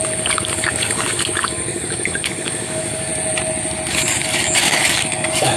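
Small splashes and clicks of a hand feeling through shallow muddy water at a paddy-ditch edge, with a louder splashy stir about five seconds in.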